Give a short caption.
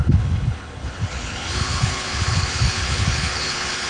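Welded wire mesh knocking and rattling against a metal fence post as it is handled.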